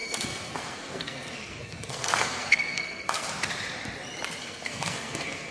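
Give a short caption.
Badminton rallies: rackets striking the shuttlecock in sharp cracks at irregular intervals, mixed with short high squeaks of shoes on the court mat.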